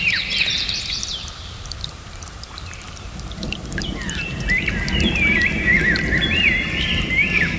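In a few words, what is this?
songbird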